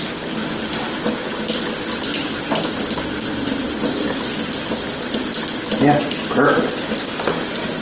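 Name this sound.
faucet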